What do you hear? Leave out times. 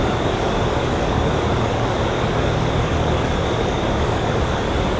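Lakeside outdoor ambience.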